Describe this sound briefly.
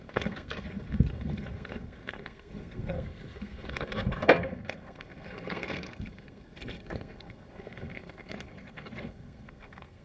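Cooking handling sounds at a small stove: a plastic zip bag rustling as meat is tipped into a metal frying pan, with utensils and cookware knocking and clinking.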